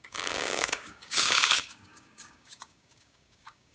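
A deck of paper playing cards being riffle-shuffled: two bursts of riffling about a second apart, the second louder, followed by a few light ticks as the cards are handled.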